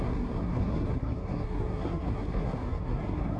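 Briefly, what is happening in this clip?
Wind and road noise from a moving car, heard through an outside-mounted microphone.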